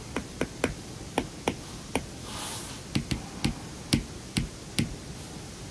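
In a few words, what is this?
stylus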